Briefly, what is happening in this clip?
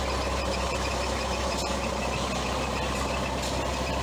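Antique Ford delivery truck's engine idling steadily, with scattered sharp clicks.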